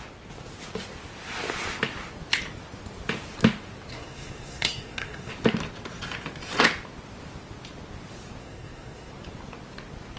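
Clicks and rustles of hands handling a NiMH battery pack and its wires against a plastic RC truck chassis, with a sharp click about six and a half seconds in; after that only a faint steady hiss.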